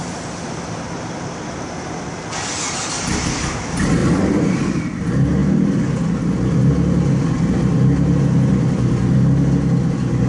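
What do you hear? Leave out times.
Mitsubishi 3000GT VR-4's twin-turbo V6 running on a chassis dyno, heard from behind the exhaust. It runs steadily with three short bursts of hiss.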